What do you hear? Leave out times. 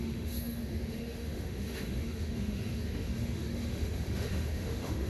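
Freight train of covered hopper cars rolling past: a steady low rumble of steel wheels on the rails, with a few sharp clicks along the way.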